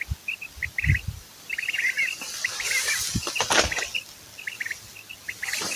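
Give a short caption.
Small birds chirping in short, quick repeated calls, faint.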